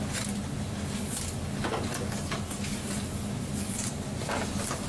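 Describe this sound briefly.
Scattered light clicks and rustles of trading cards and plastic sleeves being handled, over a steady low hum.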